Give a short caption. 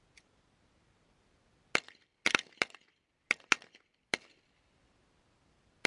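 Beretta M9 9mm pistol shots: two faint shots from further off.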